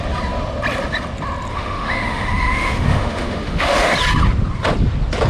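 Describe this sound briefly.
Radio-controlled cars running on a dirt track, their motors whining and changing pitch as they speed up and slow down.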